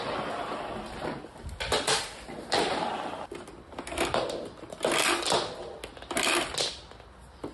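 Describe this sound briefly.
Canister vacuum cleaner being tugged and jostled one-handed on a wooden floor while a part refuses to come free.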